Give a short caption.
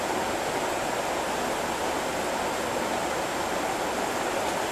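The Glatt river rushing over shallow rapids: a steady, even noise of fast-flowing water.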